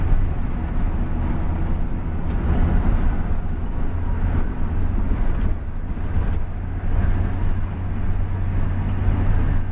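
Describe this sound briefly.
Engine and road noise of a moving bus heard from inside its cabin: a steady low rumble at highway speed.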